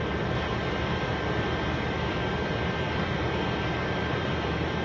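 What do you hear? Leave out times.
A steady, loud mechanical drone with a thin high whine running through it, unchanging throughout, with a few brief clicks and rustles of plastic bin bags being handled.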